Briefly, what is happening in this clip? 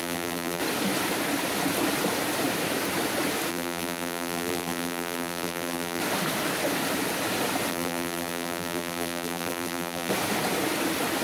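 Shallow rocky forest stream running steadily over stones.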